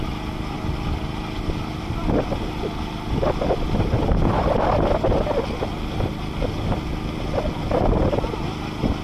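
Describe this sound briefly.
Small engine of a portable water well drilling rig running steadily while it drills, with gusts of wind noise on the microphone a few times.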